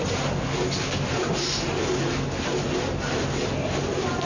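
A whiteboard being wiped clean by hand, with repeated rubbing strokes across the board.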